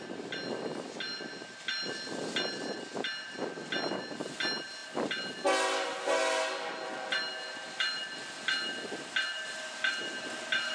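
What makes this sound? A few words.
train horn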